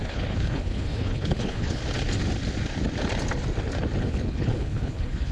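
Wind buffeting the microphone of a mountain biker's point-of-view camera at speed on dusty singletrack, with the rush of tyres over loose dirt and scattered clicks and rattles from the bike.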